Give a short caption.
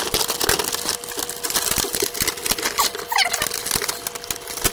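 Hard plastic clamshell blister packaging being cut and pried open with a knife, played in fast motion: a dense run of crackles, snaps and clicks over a steady hum.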